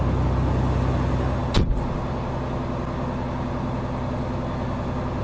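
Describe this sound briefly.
Fire engine's engine running steadily, heard from inside the cab as a low, even drone.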